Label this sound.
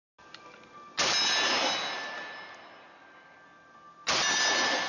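pistol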